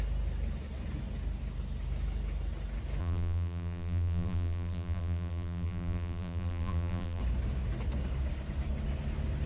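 Mitsubishi L300 pickup's engine running at low speed while driving, heard from inside the cab, with steady road noise.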